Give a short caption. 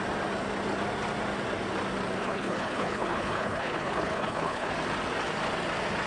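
Volvo three-axle tipper truck's diesel engine running steadily as the truck drives up and past.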